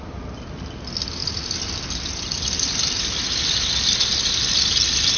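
Rainstick tipped upright, its pellets trickling down inside in a rain-like hiss that swells gradually louder.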